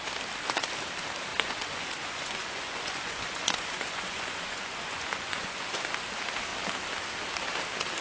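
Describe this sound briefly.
Light steady rain falling, an even hiss of rain with single drops splashing sharply now and then.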